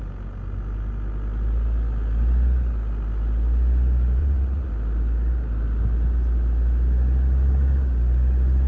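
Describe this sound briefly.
Land Rover Discovery 2 engine as the vehicle creeps through a shallow stream crossing on a forest track, its pitch shifting as it is driven.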